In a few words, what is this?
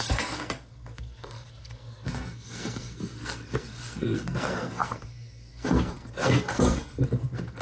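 cardboard box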